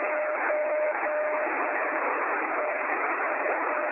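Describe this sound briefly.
Slow Morse code from the SV2AHT ten-metre amateur radio beacon, received on a Yaesu FT-817: a single-pitch CW tone keyed in dots and dashes at about 9 words per minute, weak and barely above the steady band hiss of the receiver.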